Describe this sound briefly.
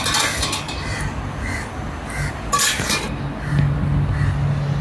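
Stainless steel pot lid clinking and clanking against the rim of a stockpot as it is handled and set on.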